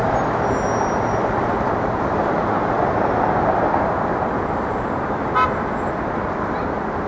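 Steady city street traffic noise, with one brief horn-like beep about five and a half seconds in.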